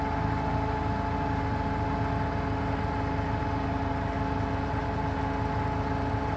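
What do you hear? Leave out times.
Truck crane's engine running steadily.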